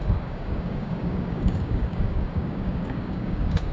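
Steady low wind rumble on the microphone, with a couple of faint clicks, about two seconds in and near the end, from a fillet knife working a fish on a plastic cutting board.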